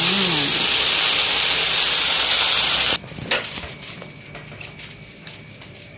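Sesame-coated cream dory fillet frying in hot olive oil in a nonstick pan: a loud, steady sizzle that cuts off suddenly about three seconds in, followed by faint scattered clicks.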